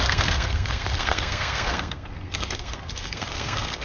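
Paper rustling and crinkling as a paper takeout bag and taco wrappers are handled, in a quick run of small crackles with a short lull about two seconds in, over a low steady rumble.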